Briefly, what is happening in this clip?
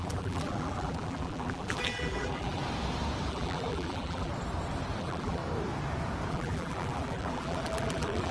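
Steady road traffic noise from passing cars.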